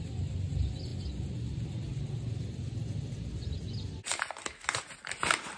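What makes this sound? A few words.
paper package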